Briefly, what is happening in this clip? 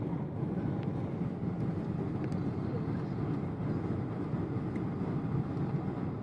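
Steady cabin noise inside a Boeing 747-400 on approach: engine and airflow rumble heard from a window seat over the wing, with the flaps extended.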